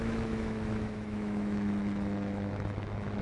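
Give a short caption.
Brushless electric motor and propeller of a HobbyZone Super Cub RC plane whining steadily in flight, heard from on board with a steady rush of air.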